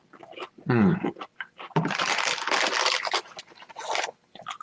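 Close-up chewing of crispy fried cheese curds: a dense crunching for about a second starting two seconds in, and a shorter crunch just after four seconds. A brief voiced murmur comes about a second in.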